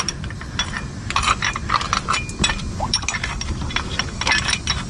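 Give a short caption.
Ratchet and socket clicking and clinking in irregular clusters of sharp metal ticks while loosening a thermostat housing bolt deep in an engine bay.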